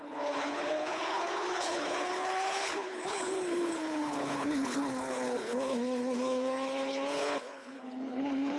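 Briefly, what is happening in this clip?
Porsche 911 race car's flat-six engine driven hard, its pitch climbing and falling back again and again as it revs up through the gears and drops back for the bends.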